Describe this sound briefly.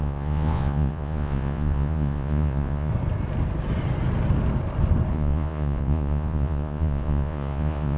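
Wind buffeting the microphone of a moving vehicle: a heavy, steady rumble.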